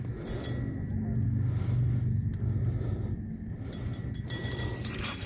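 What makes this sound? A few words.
fishing tackle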